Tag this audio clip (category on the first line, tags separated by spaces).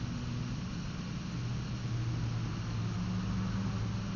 Soundscapes > Nature
alice-holt-forest field-recording meadow natural-soundscape nature phenological-recording raspberry-pi soundscape